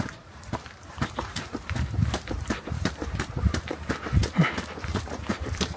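Footsteps of a person climbing concrete outdoor steps: a steady run of short, sharp treads.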